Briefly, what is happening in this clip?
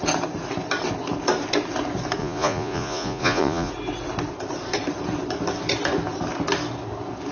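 Steel spoon stirring melted jaggery syrup in a metal pan: irregular scraping and clinking of metal on metal, with clusters of sharper knocks now and then.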